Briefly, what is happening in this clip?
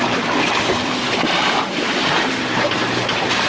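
Steady rush of water and wind aboard a sailboat under way, with wind buffeting the microphone.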